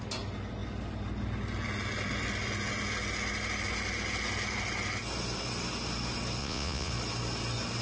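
Commercial espresso machine running hot water from its spout into a steel pitcher: a steady hiss of water and steam over the machine's low hum, with a couple of clicks right at the start as the button is pressed. The hiss changes character a little after four and a half seconds in.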